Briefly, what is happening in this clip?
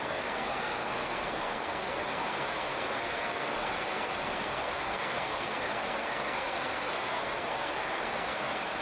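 Steady rain falling on a wet asphalt street and pavement: an even, unbroken hiss.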